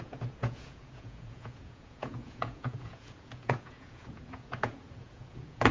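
Irregular faint plastic clicks and snaps as a plastic pry pick is worked along the seam of an Asus F550Z laptop's keyboard top case, prying its plastic clips loose; one sharper snap comes about five and a half seconds in.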